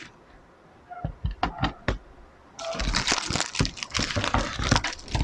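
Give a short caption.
A few light clicks.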